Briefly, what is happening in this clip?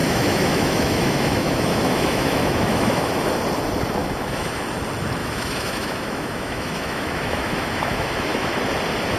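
Sea surf breaking on a stony beach, with wind blowing across the microphone.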